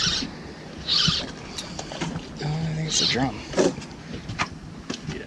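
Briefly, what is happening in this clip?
Spinning reel being cranked against a heavy hooked fish.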